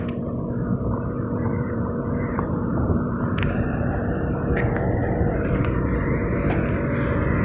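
A steady low mechanical drone, with a faint steady hum in the first half and a few light clicks.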